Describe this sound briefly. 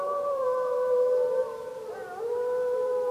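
A pack of gray wolves howling in chorus: several long, drawn-out howls at different pitches overlap and waver.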